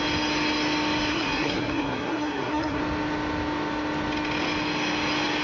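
Railway snow-clearing train running: a steady mechanical roar with a constant droning hum.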